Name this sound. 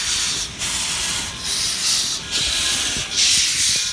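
steam locomotive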